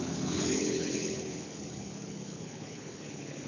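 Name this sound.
vehicle engine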